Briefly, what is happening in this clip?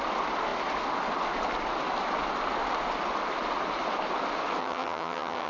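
A steady rushing noise.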